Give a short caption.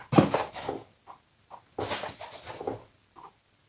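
Guinea pigs popcorning on a fleece-covered wooden board: scrabbling paws and soft thumps on the board and fleece.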